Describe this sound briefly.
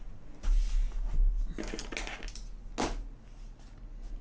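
Handling noises at a desk: rubbing and shuffling.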